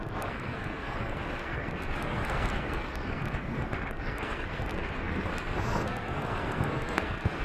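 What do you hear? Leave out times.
Steady wind rush buffeting a helmet-mounted camera's microphone as the horse gallops.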